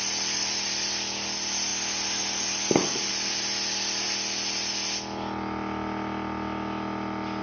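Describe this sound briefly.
Compressed-air gravity-feed paint spray gun hissing as it sprays paint onto a wall.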